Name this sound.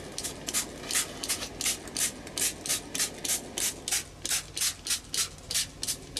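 spray bottle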